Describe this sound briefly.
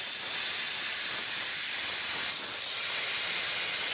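CNC plasma cutting torch cutting thin steel sheet.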